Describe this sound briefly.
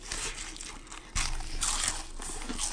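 Crinkling and tearing in short, irregular bursts as a charcoal-grilled Pacific saury is pulled apart by hand and eaten.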